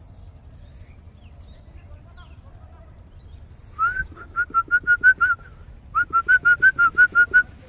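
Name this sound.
whistling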